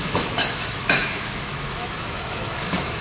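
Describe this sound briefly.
A few short clicks and knocks of hard lock parts and tools being handled in a foam packing box, over a steady low background rumble.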